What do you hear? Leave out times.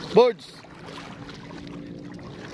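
Steady low hum of a distant boat engine running.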